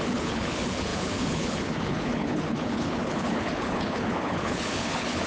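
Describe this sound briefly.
GWR High Speed Train, Mark 3 coaches behind a Class 43 power car, rolling slowly along the platform: a steady, even rumble and hiss of wheels and running gear with no sharp clanks.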